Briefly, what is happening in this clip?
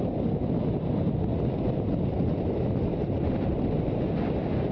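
Strong wind buffeting the microphone: a loud, steady low rumble with no letup.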